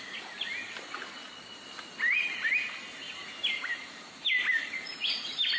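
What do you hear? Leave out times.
Wild birds calling in forested hills.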